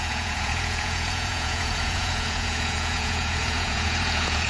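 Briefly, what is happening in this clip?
New Holland 3630 TX tractor's diesel engine running steadily as it pulls a laser land leveler.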